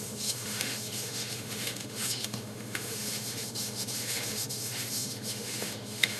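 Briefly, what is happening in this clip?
Cotton pad rubbing and scraping over a red-eared slider's hard, wet shell in short scratchy strokes, over a steady low hum.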